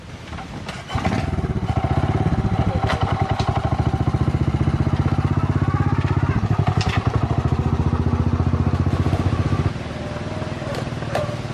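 A small engine comes in abruptly about a second in and runs with a fast, even pulse. About nine and a half seconds in it drops to a quieter, steady running.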